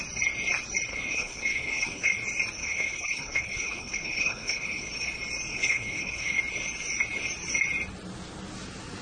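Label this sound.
ringing tone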